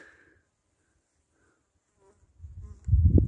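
Mostly quiet for about three seconds, with a faint brief buzz. Then a loud low rumble builds on the phone's microphone near the end.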